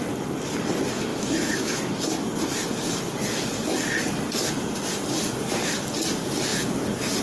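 Wooden spatula stirring and scraping semolina through ghee in a metal karahi, in soft irregular strokes: the semolina roasting on a low flame.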